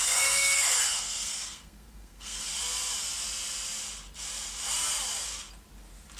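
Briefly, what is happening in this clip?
Cordless drill motor running in short bursts.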